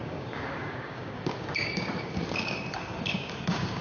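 Table tennis rally: the celluloid ball clicks sharply off bats and table about six times, starting about one and a half seconds in, with the loudest hit near the end. Short high squeaks of players' shoes on the court floor come in among the hits.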